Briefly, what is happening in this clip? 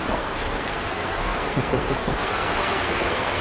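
Small waves of shallow surf washing onto a flat sandy beach at low tide: a steady rushing wash.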